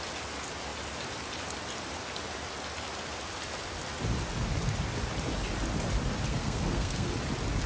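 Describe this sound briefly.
Steady rain falling, an even hiss.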